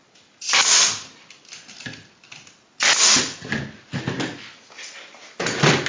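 Cordless brad nailer driving 2½-inch brad nails into pine: three shots about two and a half seconds apart, each sudden and dying away within about half a second.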